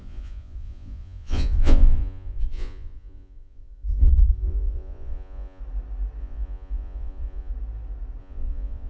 pension Spree, Wilmersdorf, Berlin - lift, wooden staircase, walking
Sonopoetic paths Berlin